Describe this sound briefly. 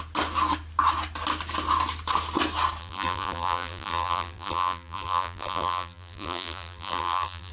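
A metal teaspoon scraping round the inside of a plastic yogurt cup.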